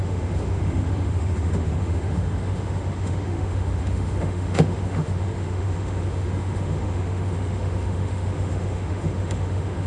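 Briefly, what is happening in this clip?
Steady low hum throughout.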